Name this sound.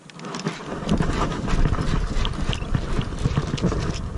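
fishing gear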